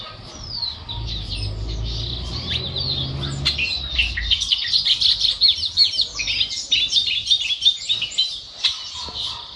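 Male bobolink (charlatán) singing: a fast, jumbled string of bubbly, tinkling notes that gets denser and louder about halfway through. A low rumble sits under the first half.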